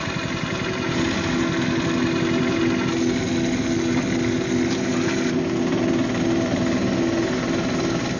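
Small engine of a motorized couch car running steadily with a rapid, even pulsing, fading away over the last couple of seconds.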